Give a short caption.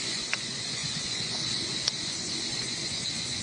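Steady insect chorus: an unbroken, high-pitched shrill buzz holding one pitch.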